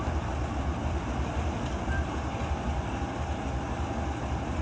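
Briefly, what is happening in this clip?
KiwiRail DX-class diesel-electric locomotive's 12-cylinder GE diesel engine running steadily at low power: a deep, even rumble that holds the same level throughout.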